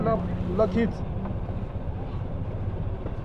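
Street background with people talking briefly at the start, over a low, steady idling vehicle engine that fades out about one and a half seconds in.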